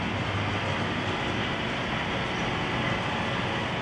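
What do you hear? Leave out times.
Model railway train running on the layout.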